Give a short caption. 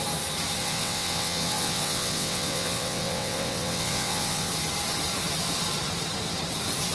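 Sawmill band saw running and cutting through a log: a steady, loud mechanical whir under a strong high hiss of the blade in the wood, which dips briefly a few times.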